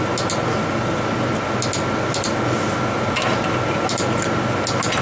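Short clicks of a computer mouse and keyboard, often in pairs, coming every half second or so over a faint steady hum.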